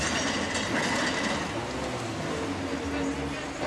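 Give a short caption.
1949 type N two-axle tram (a KSW wartime-standard car) passing close by.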